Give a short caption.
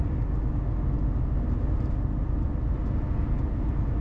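Car driving along a road: steady low engine and tyre rumble.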